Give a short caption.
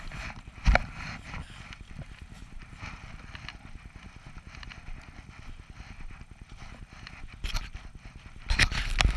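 Kubota B7610 compact tractor's three-cylinder diesel engine running steadily, heard from inside its cab.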